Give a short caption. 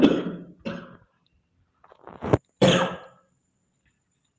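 A person coughing.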